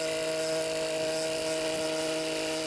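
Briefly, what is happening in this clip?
Helipse HE 300 unmanned helicopter in flight, its 121.6 cc two-stroke engine and rotors running at a steady, even pitch with no change in speed.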